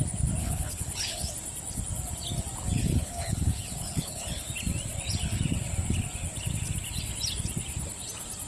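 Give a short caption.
Birds calling over and over in short wavering calls and higher chirps, over a steady high insect buzz.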